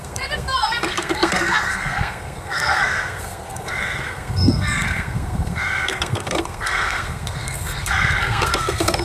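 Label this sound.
horse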